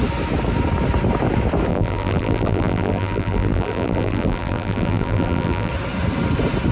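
Wind buffeting the microphone of a camera carried on a moving bicycle: a loud, gusty rumble that never lets up.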